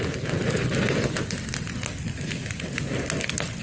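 Open wood fire of dry leaves, twigs and bamboo crackling, a steady rustle with scattered sharp pops, the loudest about three and a half seconds in.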